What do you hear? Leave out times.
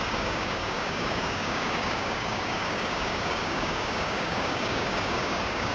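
Small waterfall pouring onto rocks: a steady rushing hiss of falling and splashing water.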